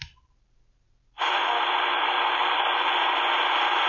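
The C.Crane CC Skywave 2's shortwave scan runs with the speaker muted, near silent. About one and a half seconds in, it stops on a signal at 6000 kHz, which comes in abruptly as a steady hiss of static that slowly grows louder.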